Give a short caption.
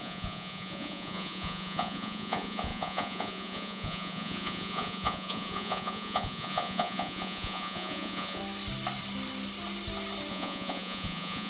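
Julienned ginger and garlic sizzling in a little oil over medium heat in a BRUNO Multi Grill Pot, stirred with chopsticks; the frying hiss grows slowly louder as the aromatics cook until fragrant.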